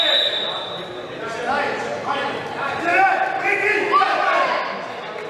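A referee's whistle blows one long, steady blast at the start, followed by several voices calling out, echoing in a sports hall.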